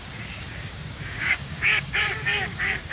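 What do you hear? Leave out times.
Ducks quacking: a few faint calls.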